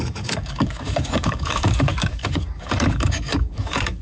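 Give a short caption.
Hands handling the plastic manual AC/heater control assembly of a Toyota Corolla: scattered plastic clicks, taps and scraping as the unit is worked loose and turned over.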